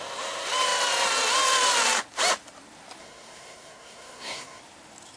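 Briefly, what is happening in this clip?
Cordless drill driving a screw to fasten a wooden block at a hive entrance.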